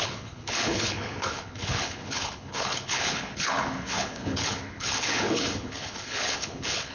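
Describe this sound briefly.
Repeated scraping strokes of a tool dragging through damp sand, spreading and levelling the sand mortar bed for floor tiles.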